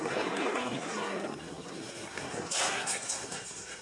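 Indistinct voices of players and spectators over outdoor field noise with wind on the microphone, and one sharp impact sound a little past halfway, the loudest moment.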